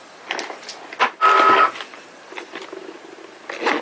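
Things being handled and moved around on a desk: a few light knocks and rustles, with a brief steady-pitched squeak about one and a half seconds in.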